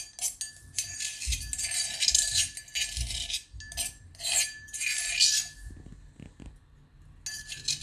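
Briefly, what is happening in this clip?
Steel spoon scraping and tapping against stainless steel dishes in several short bouts while dabbing out garlic-chili chutney, a faint steady ring hanging on from the metal.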